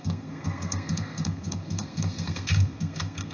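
Computer keyboard and mouse clicking in an irregular patter of short keystrokes, with a burst of louder clicks about two and a half seconds in.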